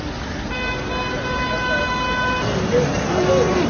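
A vehicle horn sounds one steady held note for about two seconds over a steady outdoor background, then stops abruptly; brief voices follow.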